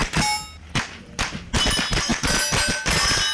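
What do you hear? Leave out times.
Rapid semi-automatic rifle fire at steel targets.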